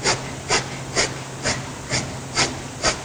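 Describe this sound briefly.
Breath of fire.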